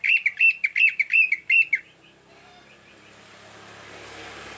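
Caged cucak ijo (green leafbird) singing a fast run of about seven loud, sharp notes over two seconds, each bending down in pitch, then stopping. A low background rumble slowly swells after it.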